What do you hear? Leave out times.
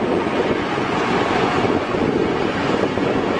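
Claas Lexion combine harvester running steadily, engine and threshing machinery together.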